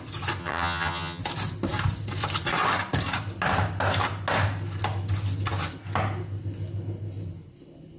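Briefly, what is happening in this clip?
Pestle grinding fried chilies and shrimp paste into sambal in a large cobek mortar, with irregular scraping and knocking strokes.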